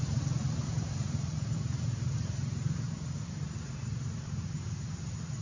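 Low rumble of a distant motor vehicle engine, slowly fading away, over a thin steady high-pitched whine.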